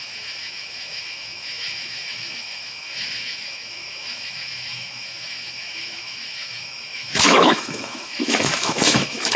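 Crickets chirping steadily; about seven and a half seconds in, a sudden loud crack, followed by several shorter, irregular noisy bursts.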